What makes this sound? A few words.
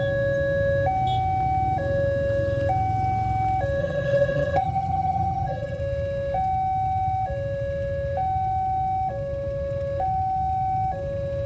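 level crossing alarm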